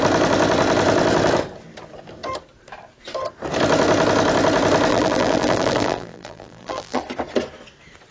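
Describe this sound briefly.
Electric sewing machine stitching a seam through pieced quilt-block fabric.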